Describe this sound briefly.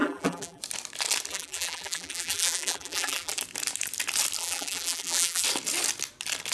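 Plastic shrink-wrap and foil card-pack wrapping being torn open and crinkled by hand.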